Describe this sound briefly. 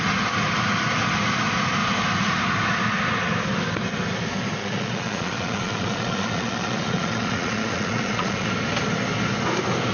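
A steady mechanical running noise, like a motor or fan, even in loudness throughout.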